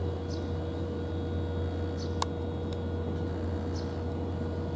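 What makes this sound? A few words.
hum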